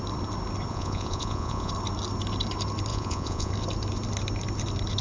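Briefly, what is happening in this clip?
Red fox eating from a plate of meat.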